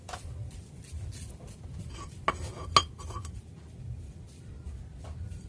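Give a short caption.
Sharp metal clicks and clinks as an electric hand planer's metal parts and hand tools are handled on a wooden workbench.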